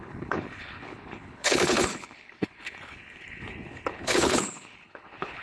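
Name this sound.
machine gun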